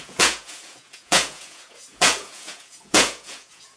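Baseball bat beating fake clothes lying on a bed: four heavy whacks, evenly spaced a little under a second apart.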